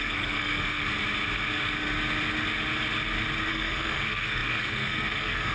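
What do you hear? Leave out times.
Snowmobile engine running steadily while riding along a groomed snow trail, its pitch slowly rising and falling with the throttle, under a steady hiss of track and wind noise.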